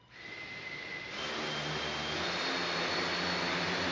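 Hexacopter's electric motors and propellers spinning up: a whirring drone that steps louder about a third of a second in and again about a second and a quarter in, then keeps building as a steady buzz with a high whine on top.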